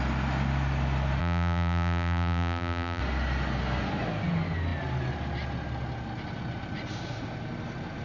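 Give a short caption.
1999 International 4700 dump truck's DT466 inline-six diesel engine running and revving as the truck maneuvers, with its backup alarm beeping steadily while it reverses.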